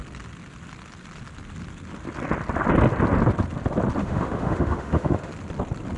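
Thunder in a rainstorm: a low rumble, then a loud crackling peal breaking about two seconds in and rolling on, over falling rain.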